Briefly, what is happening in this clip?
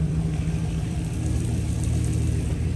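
Chevrolet Suburban's engine idling steadily just after being started.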